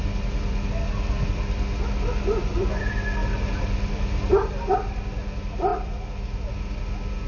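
A dog barking a few times, short single barks about two and a half, four and a half and five and a half seconds in, over a steady low rumble with a faint hum.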